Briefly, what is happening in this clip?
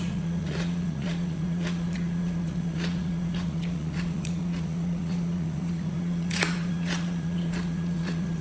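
Eating and food-handling sounds: scattered faint clicks and crackles as fried chicken and coriander leaves are pulled apart and chewed, over a steady low hum.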